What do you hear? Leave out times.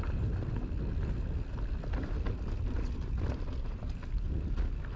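Mountain bike riding down a dirt trail, heard from a camera on the rider or bike: a constant deep rumble of wind and rolling tyres with frequent clattering knocks as the bike rattles over bumps.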